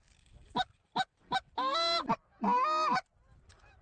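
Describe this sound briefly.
Canada goose honks: a loud long honk that breaks from low to high, three short clucks.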